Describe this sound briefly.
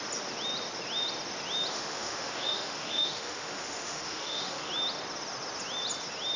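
Tropical dawn ambience.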